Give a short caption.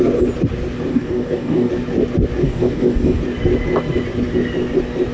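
A fork clicking and scraping against bread and a jar of spread while a sandwich filling is spread.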